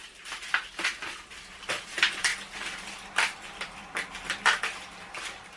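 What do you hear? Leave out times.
Cardboard advent calendar doors being pried and torn open and chocolates pushed out of the plastic tray: an irregular run of crackling, rustling and small clicks.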